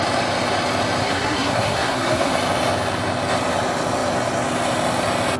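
Handheld gas torch burning with a steady hiss of flame as it lights wood pellets in a smoke tube; the hiss cuts off abruptly about five and a half seconds in.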